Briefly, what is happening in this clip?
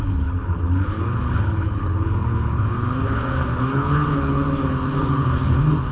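Snowmobile engine running while the sled is ridden along a snowy trail, its pitch rising and falling with the throttle.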